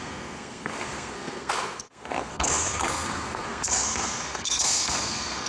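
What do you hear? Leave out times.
A basketball dribbled hard on a hardwood gym floor, with sneakers squeaking as the player cuts and jumps.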